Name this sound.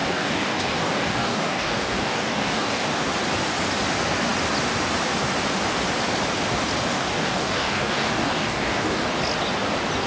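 river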